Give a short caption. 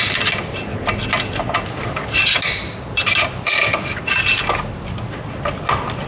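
Magnetic pickup rod clicking and scraping inside an open mower engine crankcase.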